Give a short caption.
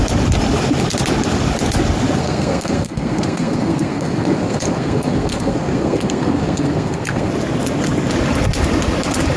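Handling sounds of a raw venison leg being seasoned and larded with bacon strips on a wooden cutting board. Scattered sharp clicks and taps sound over a steady outdoor background.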